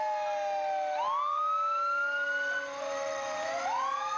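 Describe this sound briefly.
Fire engine sirens from trucks passing in a parade, several sounding at once.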